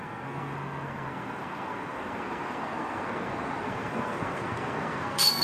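A flying disc striking a metal disc golf basket, a sudden sharp metallic clank with jingling chains about five seconds in. A steady background hiss runs underneath.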